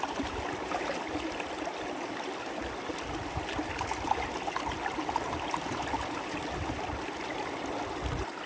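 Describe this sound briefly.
Shallow river running over rocks and small rapids: a steady rush of flowing water.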